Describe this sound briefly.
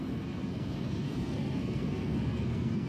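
Heritage train carriages rolling past with a steady rumble and wheel clicks.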